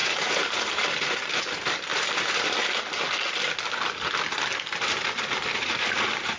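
A foil snack-chip bag crinkling as it is torn open and handled, and Takis rolled tortilla chips clattering as they are poured out onto a metal baking tray, a dense crackle of many small clicks.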